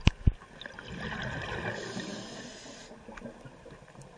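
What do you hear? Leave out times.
Scuba diver breathing underwater through a regulator.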